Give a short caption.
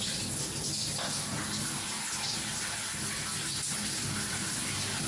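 Shower spray running steadily, with irregular splashes and spatters as the water hits.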